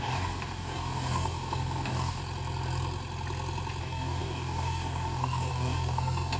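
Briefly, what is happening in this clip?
JCB backhoe loader's diesel engine running steadily while its backhoe bucket tips loads of earth into an old well.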